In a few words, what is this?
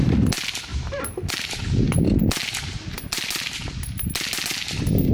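rifle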